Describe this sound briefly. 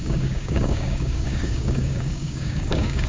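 Mountain bike rolling fast over a dirt forest trail: a steady rumble of tyres and wind on the microphone, broken by frequent knocks and rattles as the bike hits bumps.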